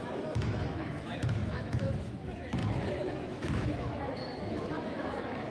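A basketball being dribbled on a gym floor, a thump about once a second, echoing in a large gym under a murmur of voices.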